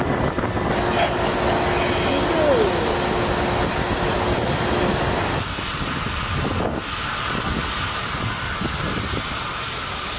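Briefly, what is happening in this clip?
Steady rushing noise of firefighting at a boat fire: fire-engine pumps running and hoses spraying water on the burning boats.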